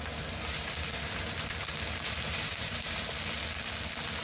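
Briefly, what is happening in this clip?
Minced meat and spinach sizzling as they are stir-fried in a nonstick frying pan.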